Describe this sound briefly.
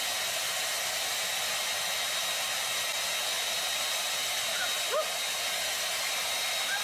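Hand-held electric hair dryer running.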